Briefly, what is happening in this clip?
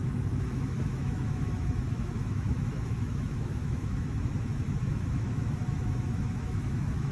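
Volvo semi-truck's diesel engine running as the truck drives, a steady low rumble heard from inside the cab.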